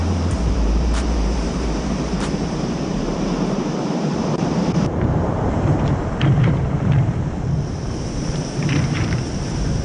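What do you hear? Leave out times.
Ocean surf breaking and washing over a cobblestone beach, with wind buffeting the microphone.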